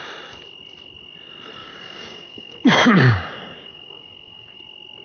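Steady high-pitched trill of night insects. About two and a half seconds in, a short, loud, voice-like sound drops sharply in pitch and lasts under a second.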